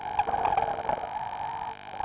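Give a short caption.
Diver's breathing on a surface-supplied dive helmet, heard over the dive communications line.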